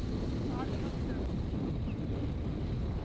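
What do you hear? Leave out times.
Wind rushing over the microphone and engine noise from a moving motorcycle or scooter on the road.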